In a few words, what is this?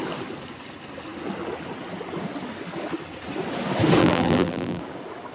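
sea waves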